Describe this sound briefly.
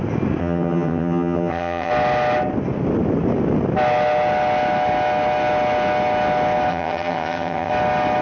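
Amtrak F40PH diesel locomotive's chord air horn blowing the grade-crossing signal, two long blasts, one short, and one long, the warning for a road crossing just ahead. Under it runs the steady rumble of the train and wind noise from pacing it at speed.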